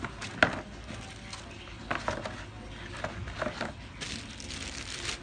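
Clear plastic packaging sleeve crinkling and rustling as a laptop is slid out of its molded pulp cardboard end-caps, with scattered faint crackles and a sharper click about half a second in, then a longer rustle near the end.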